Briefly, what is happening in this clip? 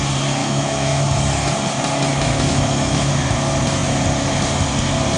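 Mitsubishi 4WD's engine running steadily under load in low-range first gear at a steady throttle, as it climbs a steep, slippery dirt track.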